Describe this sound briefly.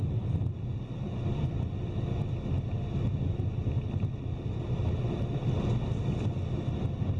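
Iyo Railway Takahama Line electric train running at speed, heard from inside the car: a steady rumble of wheels and running gear on the rails.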